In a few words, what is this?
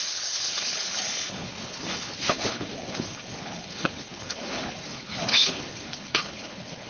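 sizzling meat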